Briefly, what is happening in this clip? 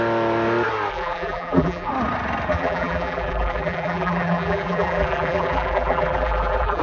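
Light aircraft engine droning steadily.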